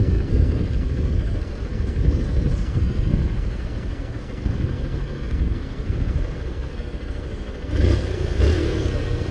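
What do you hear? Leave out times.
Motorcycle riding with its engine running, under heavy wind rumble on the microphone.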